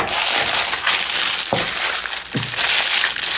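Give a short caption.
Clear plastic bags crinkling as they are handled.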